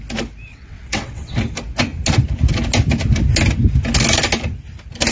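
Ratchet wrench clicking in irregular quick bursts as it is swung back and forth to turn the screw of a scissor jack, raising a car.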